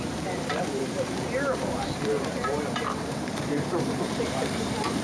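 Chicken sizzling on the grates of an LP gas grill: a steady hiss with scattered crackles and pops.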